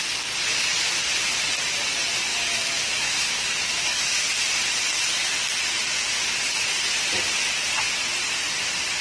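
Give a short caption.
Chicken sizzling on a round Korean-style grill pan, a steady hiss.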